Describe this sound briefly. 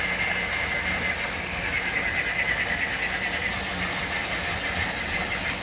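Battery-operated walking plush toy dog running.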